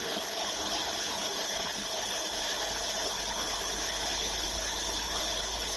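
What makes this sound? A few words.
milling machine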